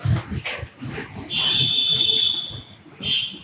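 Marker pen writing on a whiteboard: light taps and scratches of the strokes, and a high squeak lasting over a second about halfway through, then a shorter one near the end.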